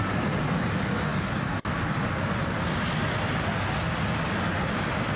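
Steady outdoor din of a balloon launch field, dominated by the low, even drone of gasoline-engine inflation fans blowing cold air into balloons lying on the ground. The sound cuts out for an instant just under one and a half seconds in.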